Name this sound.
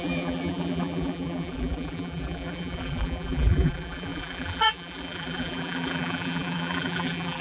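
pickup truck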